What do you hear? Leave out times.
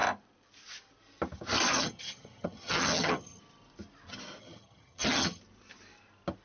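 About five quick hammer taps setting the iron blade of a wooden hand plane.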